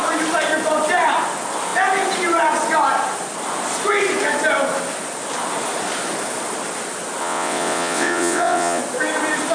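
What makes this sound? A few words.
rowing machine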